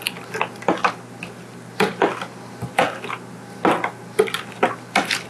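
A metal spoon clinking and scraping against a mixing bowl while stirring thick ketchup-based barbecue sauce, in irregular light taps, about one or two a second.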